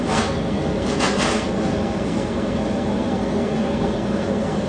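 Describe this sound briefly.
A steady appliance hum in a kitchen.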